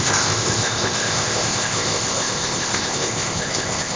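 Small low-geared electric motor running steadily as it drives the Meccano crawler tractor's winch through its metal and plastic gearing, with a single click about a third of a second in.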